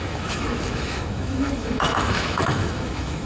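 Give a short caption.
Table-tennis ball bounced before a serve.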